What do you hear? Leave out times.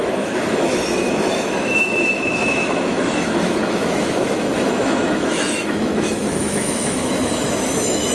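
Freight train cars rolling away on the rails, the wheels squealing.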